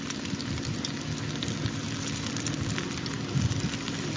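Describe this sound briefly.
Batter-coated banana pieces deep-frying in hot oil in a pan: a steady crackling sizzle with scattered small pops, over a steady low hum.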